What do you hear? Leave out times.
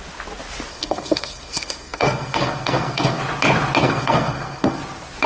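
Wooden block tapping a short wooden rod to seat the bullet in the chamber of a muzzle-free kammerlader rifle.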